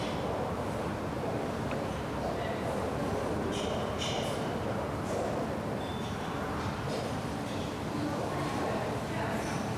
backyard of a tenement at Kantstraße. space filled with clank of silverware form a rather decent-sized canteen. hum of a AC unit. rich swoosh of thousand leaves on a big tree. visitors passing towards photo gallery in the entrance nearby. pleasantly warm, drowsy afternoon.